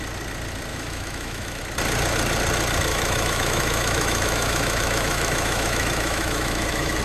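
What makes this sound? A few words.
diesel engine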